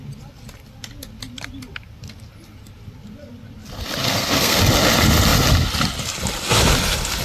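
Dry fallen leaves being handled, with faint scattered crackles. About three and a half seconds in, a much louder, continuous rustling and crunching of dry leaves sets in, with dull low thumps mixed in.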